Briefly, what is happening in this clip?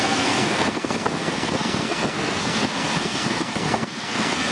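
Empty rock hopper wagons of a freight train rolling past close by, a steady loud rumble and clatter of wheels on the rails.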